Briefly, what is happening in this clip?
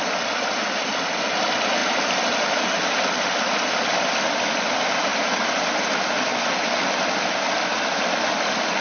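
Shallow river water rushing and churning over stones and a small drop, a steady rushing hiss without a break.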